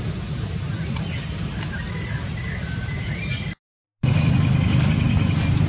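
Steady, high-pitched drone of insects, cicadas or crickets, in the forest. It cuts out completely for half a second about three and a half seconds in, then resumes somewhat weaker.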